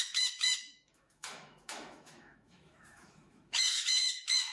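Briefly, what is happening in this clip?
Sun conures screeching.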